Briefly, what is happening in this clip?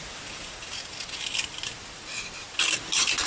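Small paper snips cutting a thin strip of card stock.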